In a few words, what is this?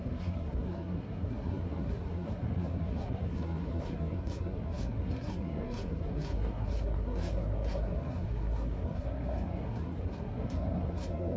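ship engine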